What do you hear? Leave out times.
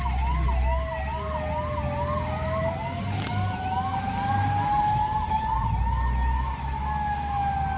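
Kerala fire engine sirens in traffic.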